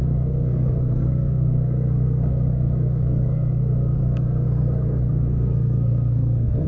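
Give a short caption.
Yamaha MT-07's 689 cc parallel-twin engine running steadily while cruising in fourth gear.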